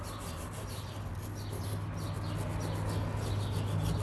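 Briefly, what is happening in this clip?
A small steel wire brush scrubbing rust off an old steel hand punch in steady, scratchy back-and-forth strokes.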